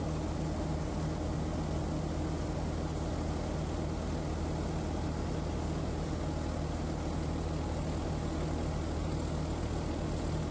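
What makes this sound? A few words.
thresher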